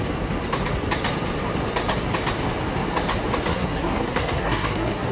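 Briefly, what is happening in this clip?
A train running past, a steady rumble with a long run of wheel clicks over the rail joints.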